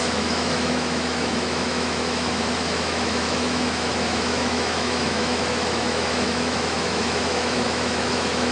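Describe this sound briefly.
Mensch sand bedding truck running steadily, its engine humming while the conveyor throws sand out into the cow stalls.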